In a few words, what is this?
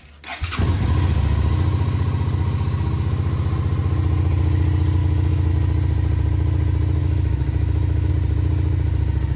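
motorcycle exhaust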